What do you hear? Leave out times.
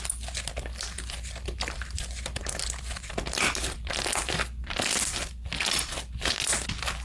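White slime with small beads mixed in, squeezed and stretched by hand, crackling and popping.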